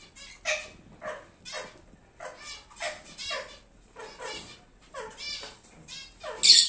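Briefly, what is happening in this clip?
Lovebirds chirping.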